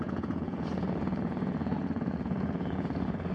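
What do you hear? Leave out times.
An engine running steadily at an even speed, a low drone with a fast regular throb.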